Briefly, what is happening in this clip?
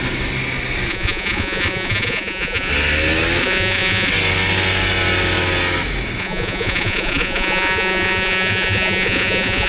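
Two-stroke snowmobile engine under way, its pitch rising as the throttle opens and falling back again several times.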